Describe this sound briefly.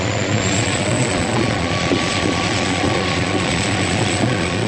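Diesel-electric locomotive running steadily under way, a loud, even low drone with the rumble of the moving train over the rails, heard from close beside the locomotive.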